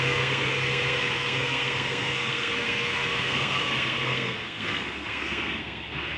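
Heavy diesel truck engine running hard under load as the stuck flatbed is pushed and driven out of the mud. Its steady engine tone holds, then drops away about four and a half seconds in, leaving a rougher running sound.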